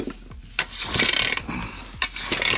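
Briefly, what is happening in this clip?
Cast-iron cylinder of an IZh Jupiter 5 two-stroke twin being worked over its ringless piston, metal rubbing and scraping in several bursts with sharp clicks. The piston slides freely in the bore without binding.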